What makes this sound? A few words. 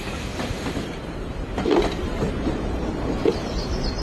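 rice cooker switch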